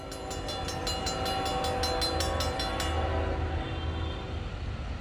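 Approaching Norfolk Southern freight train led by GE diesel locomotives, its horn holding a steady chord that slowly grows louder over a low engine rumble. A grade-crossing bell dings rapidly until about three seconds in.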